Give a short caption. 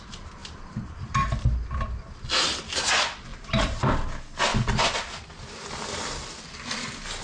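Metal tool clanks and clinks as the car's wheel bolts are loosened with a bar and socket and spun out by hand, with the socket and bolts clinking against each other and the wheel.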